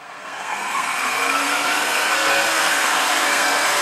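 Webasto Air Top Evo 40 diesel air heater's blower fan, run in a component test at a commanded 5000 rpm. It spins up with a rising whine from about half a second in and settles to a steady whir.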